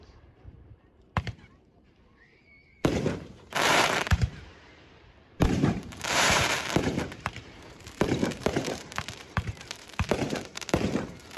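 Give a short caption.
Fireworks going off.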